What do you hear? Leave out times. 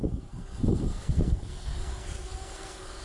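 Small quadcopter's electric motors and propellers whining, the pitch rising and falling as the throttle changes through flips. Gusts of wind buffet the microphone.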